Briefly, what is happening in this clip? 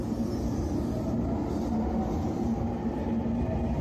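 Electric train on the move: a deep rumble of wheels on rail with the motor whine rising in pitch as it gathers speed.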